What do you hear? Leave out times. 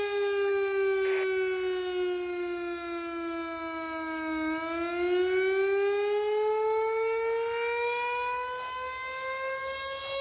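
Rooftop electromechanical warning siren sounding a fire call.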